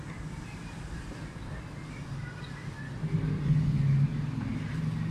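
Motor vehicle engine running close by with a steady low drone, louder for about a second starting three seconds in.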